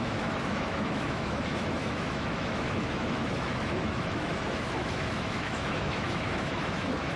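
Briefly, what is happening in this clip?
Rounded river cobblestones sliding down a heaped cargo and pouring into the conveyor trough of a barge's hold: a steady, dense clatter of rock flow during unloading.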